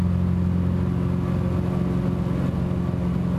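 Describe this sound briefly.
Single-engine Cessna Grand Caravan's Pratt & Whitney PT6A turboprop engine and propeller running steadily through the takeoff roll and lift-off, a loud, even hum of low tones.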